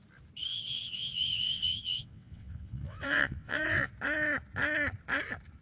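Domestic ducks calling: a quick run of high, thin notes, then five loud quacks about half a second apart.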